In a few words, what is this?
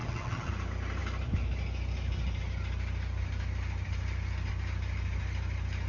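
motor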